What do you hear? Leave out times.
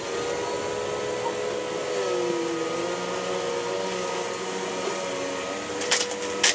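Tornado CK14/1 commercial upright vacuum cleaner switched on.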